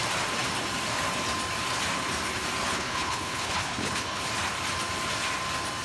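Automatic flatbed die-cutting machine with stripping unit running: a steady mechanical clatter with a thin steady whine and a faint regular stroke a little under once a second.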